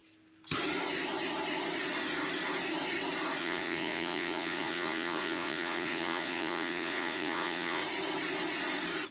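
Handheld gas blowtorch lit with a click about half a second in, then its flame running with a steady roar as it heats timber before epoxy gluing, until it is shut off suddenly near the end.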